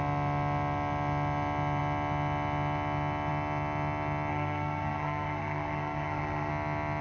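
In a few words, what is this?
air compressor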